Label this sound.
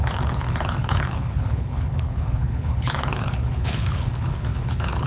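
ping-pong ball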